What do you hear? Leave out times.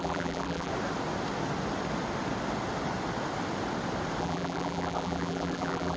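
Mountain creek water rushing steadily over rocks, a constant hiss and roar.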